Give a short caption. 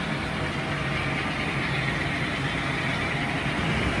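Steady rushing outdoor noise with a low rumble underneath.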